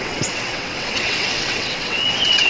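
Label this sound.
bird call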